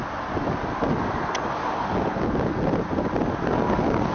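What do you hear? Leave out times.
Wind buffeting the microphone over the noise of road traffic passing close by.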